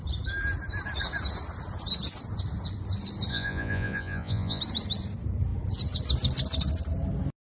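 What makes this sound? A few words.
white-eye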